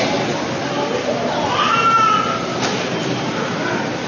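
A faint drawn-out call about two seconds in, its pitch rising and then falling, over a steady background hiss.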